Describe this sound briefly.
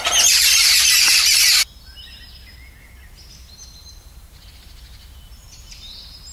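A flock of babblers chattering and squawking loudly in rapid, harsh, overlapping calls.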